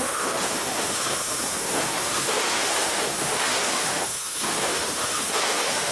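Hose-fed spray gun hissing as it blasts cleaning spray into a removed aircraft engine cylinder in a parts-washing sink, with a short break near the start as the trigger is let off, then a steady jet until it cuts off suddenly.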